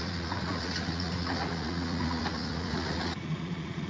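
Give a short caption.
Heavy diesel construction machinery running steadily, with a deep, constant engine note.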